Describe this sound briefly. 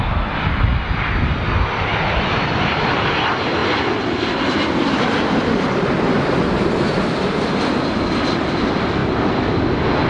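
Boeing 767's twin jet engines on final approach, passing low overhead.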